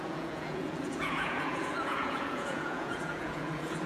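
A dog cries out for over a second, starting about a second in, over the steady murmur of a crowded hall.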